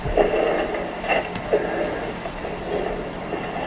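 The soundtrack of old camcorder footage played back over a loudspeaker in a room. It is muffled and uneven, with a faint steady whine running through it.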